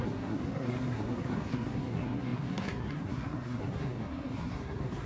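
An engine running steadily close by, a low, even hum, with a light click about two and a half seconds in.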